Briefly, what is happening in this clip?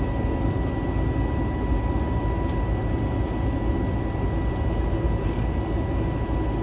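Steady cabin noise inside an Airbus A320neo climbing out after takeoff: a deep, even rumble of engines and airflow with a faint steady high tone.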